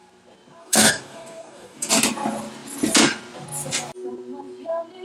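Louver press punching louvers into aluminium sheet: about four sharp strokes, roughly one a second.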